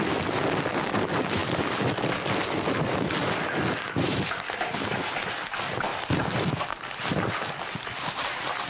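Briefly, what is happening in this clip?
Green plastic PET bottle squeezed and crinkled in the hands.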